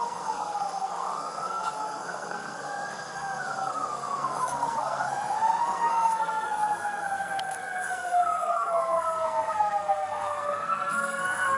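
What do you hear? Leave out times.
Fire engine siren wailing.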